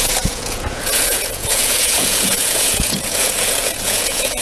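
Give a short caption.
Thin plastic thermal-transfer ribbon film crinkling and rustling as it is handled and threaded through a label printer, with a few light knocks of the printer's parts.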